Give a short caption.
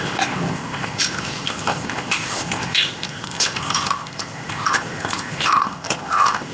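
Two people biting and chewing crispy fried chicken, with many short, irregular crunches of the fried coating.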